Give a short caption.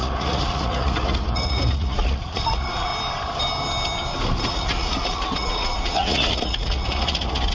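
Police patrol car driving slowly, heard from inside the cabin: a steady run of engine and road noise under a few held tones.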